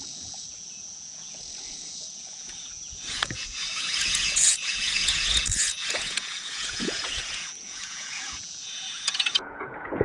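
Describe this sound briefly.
Steady high-pitched insect chorus drone.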